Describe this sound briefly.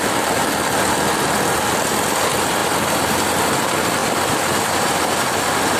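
A motorcycle being ridden at a steady speed: its engine runs under heavy, steady wind noise on the microphone.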